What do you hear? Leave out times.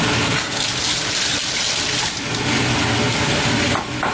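Dishes, pots and utensils clattering as they are handled, over a steady noise that drops out briefly several times.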